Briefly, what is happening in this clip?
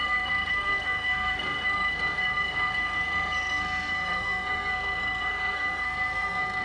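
Level-crossing warning bells ringing in a rapid, steady pattern while the half-barriers are down, warning of an approaching train.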